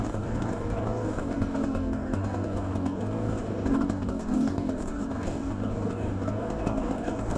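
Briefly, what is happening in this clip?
GPX Moto TSE250R dirt bike's 250 cc single-cylinder engine, fitted with a FISCH spark arrestor, running under load as the bike is ridden, revs rising and falling with the throttle.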